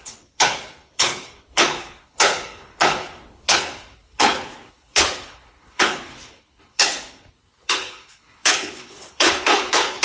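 A series of sharp taps, about one to two a second, each fading quickly, coming quicker near the end.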